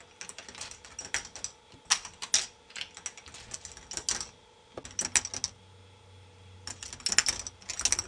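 Plastic balls clicking and clattering along the plastic track and connectors of a K'nex ball machine, in irregular clusters of rapid clicks. A low steady hum joins about five seconds in.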